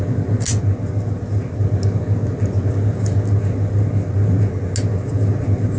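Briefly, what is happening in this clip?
Liner-lock folding knife being worked by hand.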